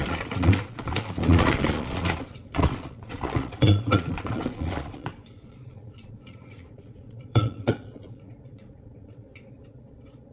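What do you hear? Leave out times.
Groceries being unpacked from a shopping bag onto a counter: the bag and plastic packaging rustling, with clinks and knocks as aluminium drink cans and a plastic egg carton are set down. The sounds come in several bursts, with quieter pauses and a few single clicks between them.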